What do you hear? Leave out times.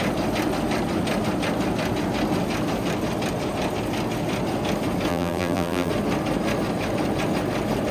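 Tractor engine running steadily and powering a KSA 756 DB straw reaper, a continuous machine drone with a fast, even chatter.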